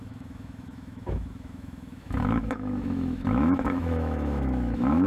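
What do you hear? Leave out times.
2018 Hyundai Elantra Sport's 1.6-litre turbocharged four-cylinder heard at the exhaust tips, idling steadily.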